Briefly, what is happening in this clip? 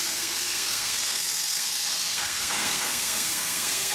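Small 0-4-2 steam locomotive Kilrie in steam.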